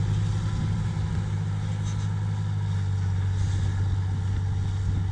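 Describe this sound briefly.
John Deere 8100 tractor's six-cylinder diesel engine running steadily under load, pulling an eccentric disc harrow, with the discs scraping and rustling through the soil.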